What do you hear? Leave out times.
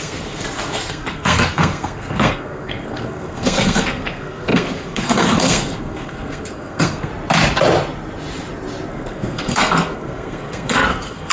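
Irregular clicks, knocks and clatter of kitchenware being handled, as the parts of a vertical slow juicer are fitted together and a mug is set down under its spout.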